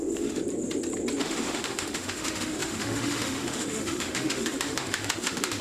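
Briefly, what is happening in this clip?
A flock of fancy pigeons cooing continuously, many overlapping coos at once.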